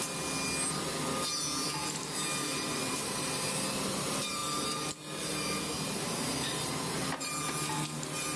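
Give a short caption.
Wooden train track shaping machine running, its spinning cutter heads milling wooden track pieces as they are fed through.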